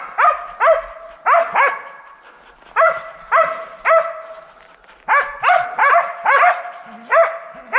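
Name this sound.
dog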